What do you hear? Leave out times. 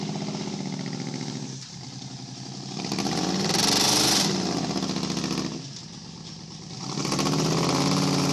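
Lifted pickup truck's engine revving hard in a string of surges as the truck churns through mud.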